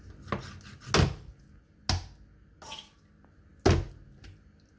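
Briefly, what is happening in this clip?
Irregular sharp knocks and taps of a kitchen knife and raw chicken drumsticks against a wooden bamboo cutting board while slits are cut into the drumsticks and they are moved about.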